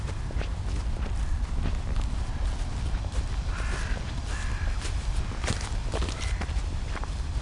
path of seasons, october meadow, piramida - october meadow